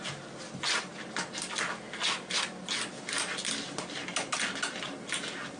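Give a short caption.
A cat's claws scratching and scuffing in quick, irregular strokes.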